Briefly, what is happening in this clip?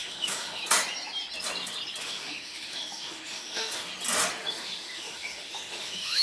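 Colour canaries fluttering their wings inside a wire cage.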